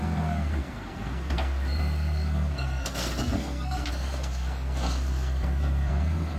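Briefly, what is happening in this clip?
Wheel loader's diesel engine running under load, its revs rising and falling in steps as it digs into the soil pile, drives and lifts the full bucket.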